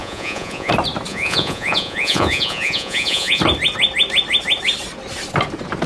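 Small birds chirping: short rising chirps scattered through, with a fast run of about ten in the middle. About five sharp taps are spaced through it, fitting thin white craft strips being set down on a toy trailer.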